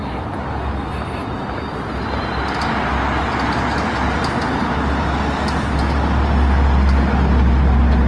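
Street traffic: a steady rush of cars on a city road, with a vehicle's low rumble growing louder near the end as it passes close by.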